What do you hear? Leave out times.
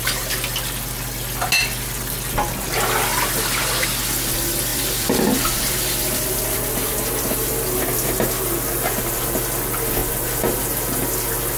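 Kitchen tap running steadily into a stainless steel sink as dishes are washed, with a few short, sharp clinks and knocks scattered through.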